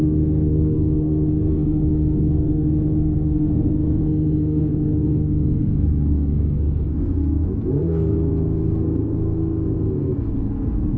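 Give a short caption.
A straight-piped 2018 Ford Explorer Sport's twin-turbo V6 (catless downpipes, X-pipe, Borla S-Type cat-back) runs loud inside the cabin at highway speed.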